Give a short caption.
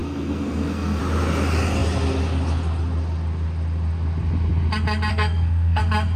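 Semi truck diesel engine running loud as the truck drives past.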